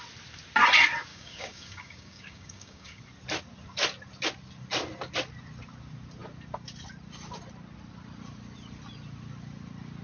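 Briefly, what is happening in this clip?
Macaroni chicharon pieces frying in hot oil in a wok.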